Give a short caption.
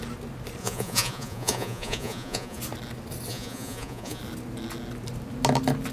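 Folded paper sheets rustling and crinkling as they are handled and sewn onto cords with waxed thread, with scattered soft clicks and taps at irregular intervals over a faint steady hum.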